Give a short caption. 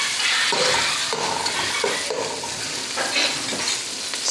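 Sliced red onions and garlic sizzling in hot oil in a frying pan.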